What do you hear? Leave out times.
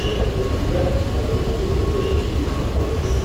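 Underground metro station ambience heard from a moving escalator: a steady low rumble with a faint constant hum.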